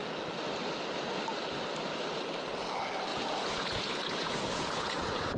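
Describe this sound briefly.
Creek water trickling and lapping around a wooden landing net held in the stream beside a canoe, with small splashes and clicks as the net is moved.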